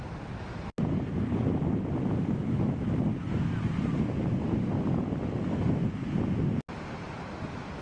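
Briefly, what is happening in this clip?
Wind buffeting the microphone over the wash of surf, in several outdoor sections that change in loudness at four abrupt cuts.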